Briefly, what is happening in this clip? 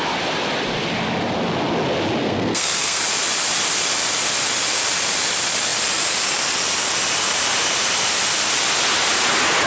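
F-35B Lightning II in vertical-lift flight, its F135 jet engine and shaft-driven lift fan running: a loud, steady rush of jet noise.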